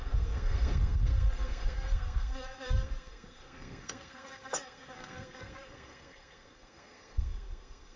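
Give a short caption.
Honeybees buzzing over an open hive, a steady pitched hum, while wooden frames are pushed and slid back into the box.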